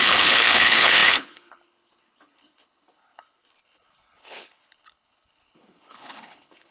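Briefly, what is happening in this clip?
Cordless impact gun running the nut onto a go-kart belt pulley: four quick trigger blips, a slightly longer burst.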